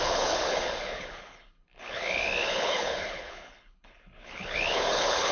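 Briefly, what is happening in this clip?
Electric drill spinning a Time-Sert counterbore cutter into the stripped drain plug hole of a 2017 Yamaha YZ450F crankcase, cutting the seat for the thread insert.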